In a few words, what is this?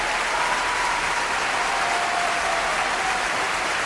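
applause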